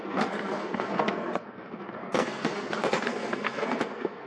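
Fireworks display: aerial shells bursting in a string of sharp bangs, the loudest about halfway through, amid a constant crackle.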